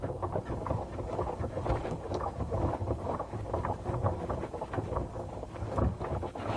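Hands wrapping Teflon tape onto a threaded water-supply fitting: a run of small rustles and light clicks over a low rumble, with one sharper knock about five and a half seconds in.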